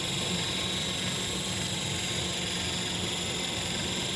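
Large battery-powered RC helicopter hovering: a steady high whine from the electric motor and spinning rotors.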